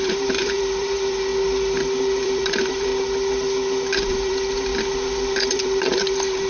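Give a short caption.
Dishes being washed by hand in a stainless steel sink: water splashing and dripping, with scattered clinks of a cooking pot and plates.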